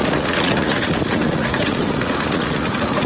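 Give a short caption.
Golf cart driving over a rough woodland trail: steady running noise with many small rattles and knocks.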